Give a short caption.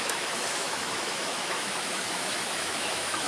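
Small rocky stream flowing steadily, an even rush of running water.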